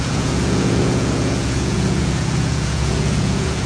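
A low, steady engine hum. A short, higher call begins near the end.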